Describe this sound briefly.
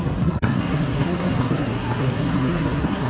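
Steady road noise heard from inside a moving car's cabin on snow-covered streets: a low hum with tyre rumble.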